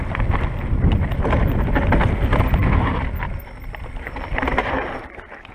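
Mountain bike on a rough dirt trail: a low rumble with rattling clatter and wind on the microphone, dying down near the end.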